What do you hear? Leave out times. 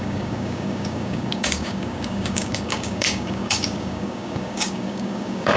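Scissors snipping a strip of hook-and-loop (Velcro) tape, heard as scattered short cuts and clicks at irregular intervals, with a few louder snips.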